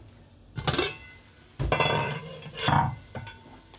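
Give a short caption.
A metal ladle or spoon knocking, clinking and scraping against a metal cooking pot, in a few separate bursts with a short metallic ring.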